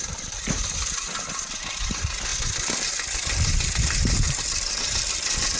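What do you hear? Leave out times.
Hand-cranked Cyclone bag seed spreader broadcasting wheat seed: a steady gear rattle and whir from the spinning spreader as it is cranked while walking.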